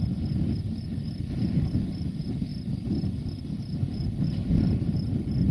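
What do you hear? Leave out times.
Crickets chirping in a steady, fast high pulsing, over the low rumble of a distant Desiro diesel multiple unit running through the valley.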